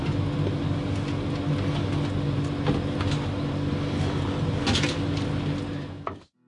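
A steady low machine hum in a small room, with a few light clicks and knocks as cable and tools are handled at the charge controller terminals. The sound cuts off suddenly near the end.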